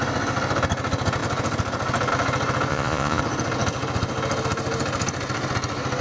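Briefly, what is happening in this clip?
Quick Kronos walk-behind hand tractor's single-cylinder diesel engine running steadily under load while its rotary tiller chops through dry soil, with a fast, even beat and a steady whine.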